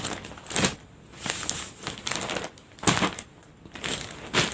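Packaging and folded cotton sarees crinkling and rustling as they are handled, in irregular bursts with short pauses between.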